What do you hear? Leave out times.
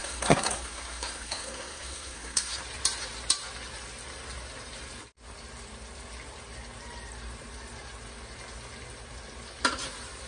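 Corned beef frying in oil with garlic and onion in a metal wok, sizzling steadily, while a metal utensil stirs and scrapes against the pan with frequent clinks.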